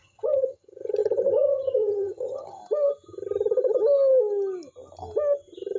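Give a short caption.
Male barbary dove (ringneck dove, 'puter') cooing over and over.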